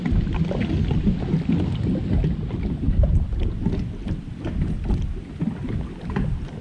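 Water lapping against a fishing boat's hull with wind rumbling on the microphone, and scattered faint clicks.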